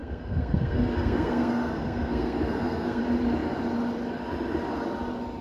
Soundscapes > Urban
ratikka7 copy
traffic, vehicle, tram